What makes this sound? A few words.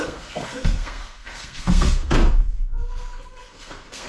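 door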